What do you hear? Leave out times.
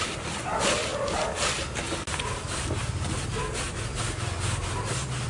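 Hands kneading dumpling dough on a metal tray: repeated rubbing, pressing strokes with clusters of soft taps and clicks, as the dough is worked until smooth.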